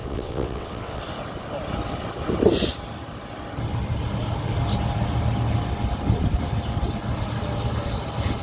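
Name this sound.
ground vehicles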